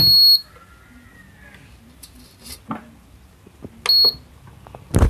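Butterfly induction cooktop's control panel beeping as its buttons are pressed: a half-second beep just after the start and a shorter one about three and a half seconds in. Sharp knocks at the start and a louder cluster of knocks near the end.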